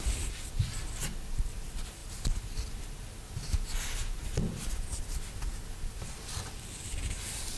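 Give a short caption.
Close-up handling of a button and thin string: fingers rubbing and rustling as the string is threaded through the button.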